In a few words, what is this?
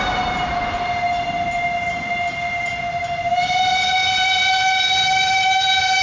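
steam whistle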